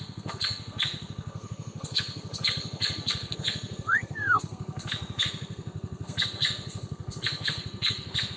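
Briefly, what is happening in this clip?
A motorcycle engine idling steadily with an even low pulse.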